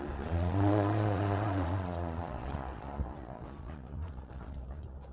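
A motor vehicle's engine passing, swelling to a steady hum about half a second in and fading out by the middle, its pitch dropping slightly as it goes. Light scattered clattering and knocking continue underneath.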